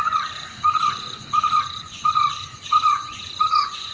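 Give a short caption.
Wild birds calling over a steady, high insect drone.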